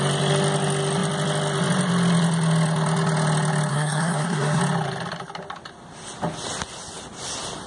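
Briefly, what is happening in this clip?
Mercury 4 HP outboard motor running in a test barrel of water.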